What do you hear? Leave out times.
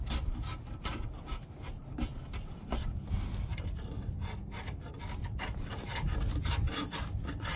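Draw knife scraping bark off a log, stroke after stroke.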